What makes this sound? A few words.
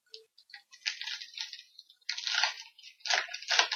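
card wrapper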